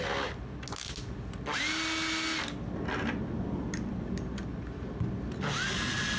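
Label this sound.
cordless drill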